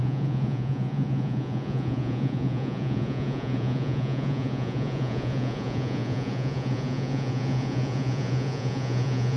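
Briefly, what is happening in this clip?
Extra 330LX aerobatic plane's six-cylinder Lycoming engine and propeller running at steady power in flight, heard from inside the cockpit: a loud, even drone with a strong low hum.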